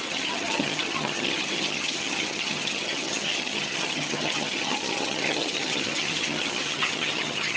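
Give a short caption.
Rain falling steadily, a dense even hiss.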